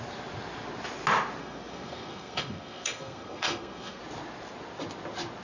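Kitchen clatter: a few separate sharp knocks and clinks of a utensil against a metal cooking pot and cookware, the loudest about a second in.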